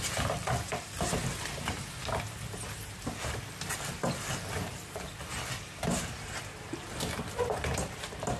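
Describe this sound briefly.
A silicone spatula stirring sticky honey-glazed fried turkey wings in a hot nonstick frying pan, the sauce sizzling lightly.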